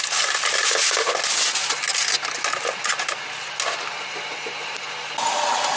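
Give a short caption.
Unpacking handling noise from a printer's packaging: crackly rustling of a plastic bag, squeaks and knocks of polystyrene foam and cardboard, and irregular clicks.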